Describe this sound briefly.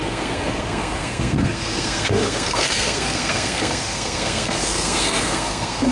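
Liquid running from a draft beer faucet into a pitcher as beer pushes the rinse water out of the cleaned line, with scattered clicks and knocks.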